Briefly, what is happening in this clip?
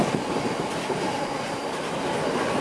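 Freight train passing close by.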